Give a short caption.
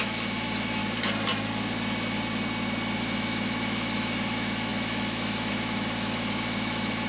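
Kubota BX23S tractor's three-cylinder diesel engine running steadily while its backhoe digs at a large rock.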